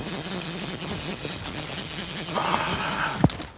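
Fly reel's click drag buzzing as a hooked fish pulls line off: a high-pitched steady whirr that starts suddenly and cuts off near the end.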